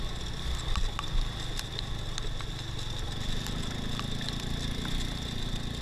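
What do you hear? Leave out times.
Two-wheel-drive off-road motorcycle's engine running under way, its revs rising and falling in several swells as the throttle opens and closes. A steady high whine sits underneath, and there are occasional sharp knocks.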